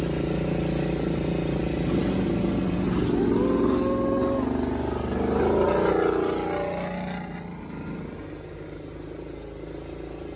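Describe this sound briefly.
ATV engine running under throttle.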